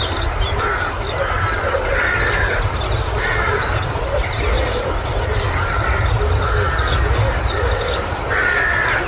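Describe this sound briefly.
Birds singing at dawn: many high chirps and rapid trills, with repeated lower calls, over a steady low rumble.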